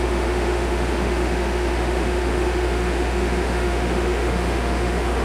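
Steady mechanical hiss and hum of equipment in an algae culture room, with a constant low hum and a steady mid-pitched tone underneath, unchanging throughout.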